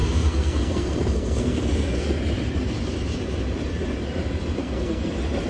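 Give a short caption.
Freight train cars rolling past close by: a steady low rumble of wheels on rail with frequent clicks over the rail joints.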